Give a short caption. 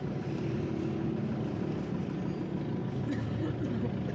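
A motor vehicle running steadily.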